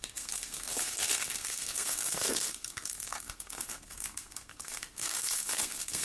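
Clear plastic shrink-wrap being peeled and pulled off a CD Super Jewel Case, crinkling and crackling throughout, loudest in a burst near the end.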